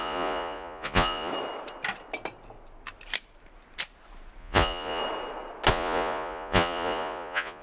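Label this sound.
pistol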